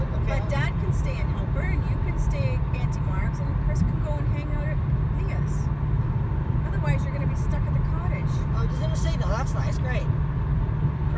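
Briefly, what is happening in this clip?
Steady low road and engine rumble inside a car's cabin at highway speed, with faint voices talking over it.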